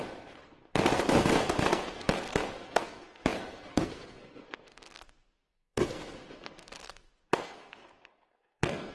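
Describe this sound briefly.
Fireworks display: dense runs of overlapping shell bursts, bangs and crackle. The sound drops out suddenly to silence several times and restarts just as abruptly.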